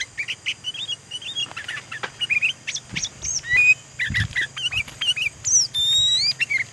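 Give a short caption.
Sooty-headed bulbul calling: a busy run of short chirping and bubbly notes with quick up-and-down pitch sweeps, repeated throughout.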